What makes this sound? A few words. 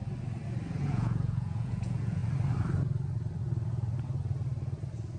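motor vehicle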